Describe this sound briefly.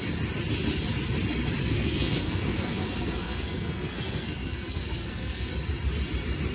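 Open-top hopper cars of a rock train rolling past at a steady pace.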